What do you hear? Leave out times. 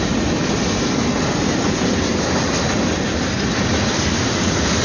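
Freight train cars rolling past over a grade crossing, a loud, steady noise of wheels on rail.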